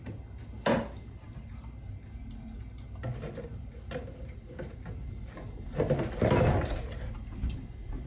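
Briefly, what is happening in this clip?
Scattered knocks and clinks of drink cans and small cardboard boxes being handled and set down.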